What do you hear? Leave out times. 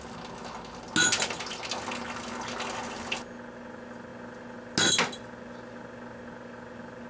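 Microwave oven running with a steady hum while watch batteries inside it explode.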